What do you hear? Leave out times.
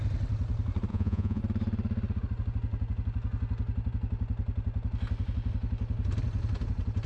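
Single-cylinder four-stroke ATV engines running at idle and low throttle: the close, steady note of a Suzuki KingQuad, together with a Yamaha Bear Tracker 250 creeping through brush.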